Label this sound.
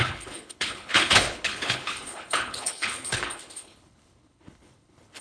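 dog claws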